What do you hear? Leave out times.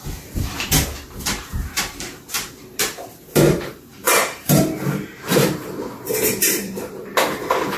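A stainless-steel dog bowl being handled on a tile floor, clinking and knocking in a string of irregular knocks, with dry dog food spilling and rattling.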